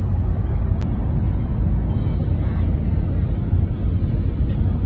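Steady low rumble of road and engine noise inside a car's cabin while it drives along a highway.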